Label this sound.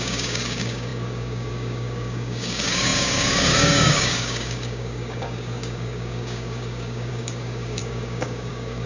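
sewing machine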